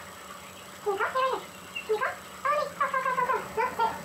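Queensland heeler (Australian cattle dog) puppy, eight weeks old, whining and yipping: a series of about five short, high cries that rise and fall in pitch.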